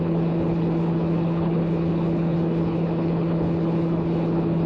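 Cabin noise of a TBM 900 turboprop in cruise: a steady drone from its five-blade propeller and PT6 turbine engine, with a low even hum and its overtone over a wash of airflow noise.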